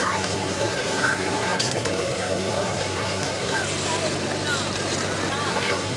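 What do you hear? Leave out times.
Miniature park train running with a steady low drone as the cars roll along.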